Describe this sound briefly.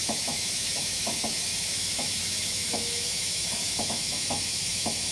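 Lorry air suspension letting out air in a long, steady hiss as the ride height is lowered, with faint scattered ticks beneath it.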